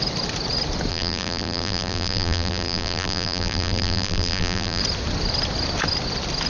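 A cricket chirping at an even rate, a few high chirps a second, over faint scattered ticks and shuffles, with one slightly sharper click about five and a half seconds in.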